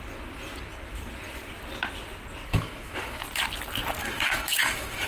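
A spoon stirring and scraping chili-and-mackerel paste in a stone mortar. It is quiet at first, then there is a single click about two seconds in, a soft knock, and a run of sharp, irregular scrapes and clicks in the last two seconds.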